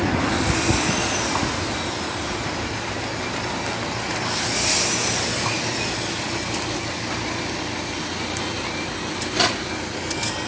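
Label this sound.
level crossing alarm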